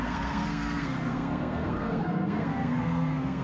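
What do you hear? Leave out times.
Drift car's engine heard from inside the stripped cabin, revving up and down over and over while sliding.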